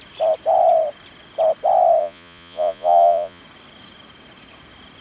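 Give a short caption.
A spotted dove cooing.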